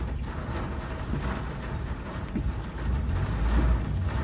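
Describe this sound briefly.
Vehicle noise.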